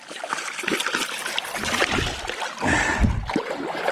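Shallow creek water sloshing and splashing close to the microphone as it is stirred by someone moving through it, with two stronger low surges about two and three seconds in.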